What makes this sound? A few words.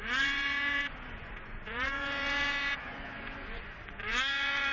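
snowmobile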